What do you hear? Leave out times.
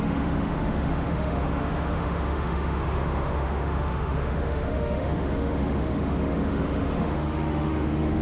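Light single-engine propeller aircraft's piston engine running at takeoff power, heard from the cockpit as a steady drone.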